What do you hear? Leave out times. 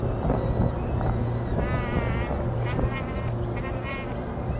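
Downy raptor chicks calling with harsh, begging calls.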